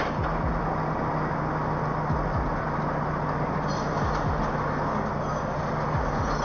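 Steady street traffic noise, with cars passing on the road and a low steady hum underneath. A couple of faint brief clicks come through near the start and near the end.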